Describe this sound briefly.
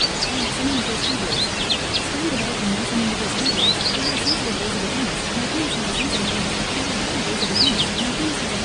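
Birds chirping and singing in scattered clusters over a steady background hiss, with a faint low murmur beneath.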